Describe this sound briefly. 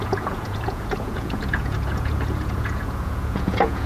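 Distilled water pouring from a small plastic bottle into a car radiator's filler neck while the cooling system is being filled.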